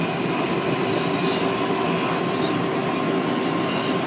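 An R188 subway car running through the tunnel, heard from inside the car: a steady rumble of wheels on the rails, with a faint steady whine through it.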